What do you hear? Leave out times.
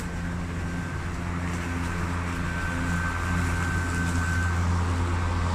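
Ryobi 40V brushless cordless push lawn mower running as it cuts grass: a steady low hum with a thin high whine and a hiss, growing louder as the mower comes close.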